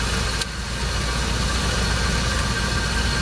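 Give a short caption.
The 1990 Dodge Ram 150's 5.2-litre V8 gasoline engine idling steadily, heard from the open engine bay.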